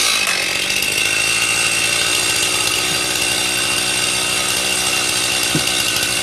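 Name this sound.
chainsaw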